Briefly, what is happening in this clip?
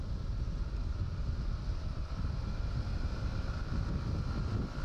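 Wind rushing over the microphone on a moving Yamaha FZ motorcycle, with the engine's note faintly heard beneath it, rising slowly as the bike gathers speed.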